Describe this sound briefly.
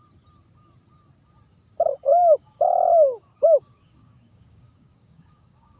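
Spotted dove cooing.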